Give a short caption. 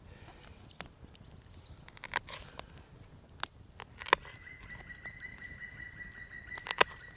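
Scattered sharp clicks and knocks over a low steady rumble.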